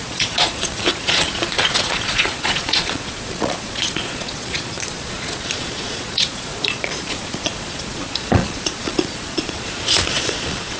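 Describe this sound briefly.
Close-up eating sounds: a person chewing and biting through mouthfuls of rice, fermented soybean stew and garlic.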